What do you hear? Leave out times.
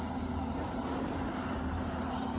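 Diesel cog railway railcar climbing past, a steady low engine drone with rolling noise from the train.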